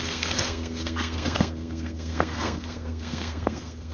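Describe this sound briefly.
Rustling and crinkling of backpack fabric and gear being pulled out of the pack, over a low steady hum.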